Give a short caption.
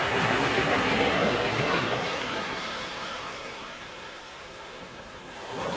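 Ocean surf on a sandy beach: two waves swell up and wash in.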